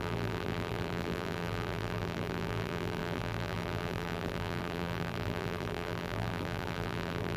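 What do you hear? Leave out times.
Steady cockpit noise of an Airbus A319 on final approach in landing configuration: rushing airflow over the airframe and engines at approach power, with no change in level.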